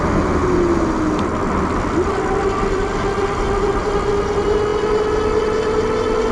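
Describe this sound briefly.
Electric bike's motor whining steadily while riding, its pitch drifting slightly with speed, over a constant rush of wind and tyre noise.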